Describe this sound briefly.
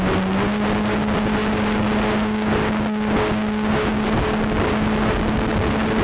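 Rushing airflow over an electric radio-controlled model aeroplane in flight, heard from a camera mounted on the plane, with the steady hum of its electric motor and propeller.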